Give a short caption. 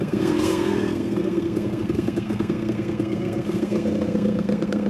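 Dirt bike engine running at low, slightly varying revs while picking through a narrow overgrown trail.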